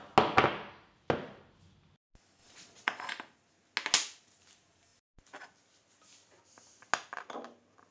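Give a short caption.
Hand tools and metal parts being handled during restoration work, giving a run of irregular knocks and clinks with short ringing tails.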